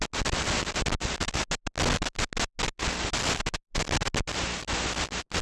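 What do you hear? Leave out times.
Loud static hiss from an analog FPV video receiver's audio channel.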